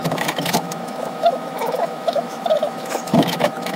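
Sped-up handling sounds of fingers working polymer clay on a cutting mat: a quick, irregular run of light taps and rustles with short squeaky chirps, over a faint steady whine.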